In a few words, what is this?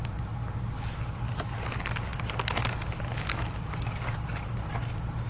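dog chewing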